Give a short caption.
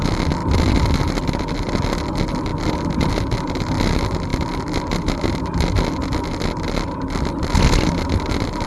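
Riding a bicycle along a trail: wind buffeting the camera's microphone over the rumble and rattle of the tyres and frame, with a few sharp knocks.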